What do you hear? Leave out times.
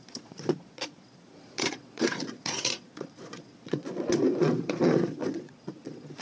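Plastic Lego bricks clicking and rattling irregularly as a Lego-built hidden blade with a comb blade and key ring is handled and fitted back together, with a few denser bursts of rattling.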